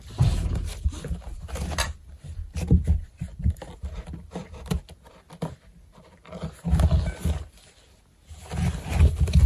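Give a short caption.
Cat clawing, rubbing and rolling on a corrugated cardboard scratcher: irregular scratching and rustling of the cardboard with soft thumps, stopping briefly a couple of times.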